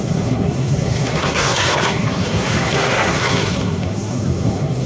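Water sloshing and splashing in shallow swamp water, with two louder surges of splashing about two and three seconds in.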